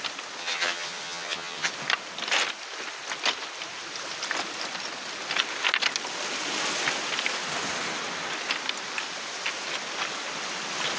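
Small waves washing onto a cobble and pebble beach, a steady hiss of surf, with irregular sharp clicks of beach stones knocking together underfoot.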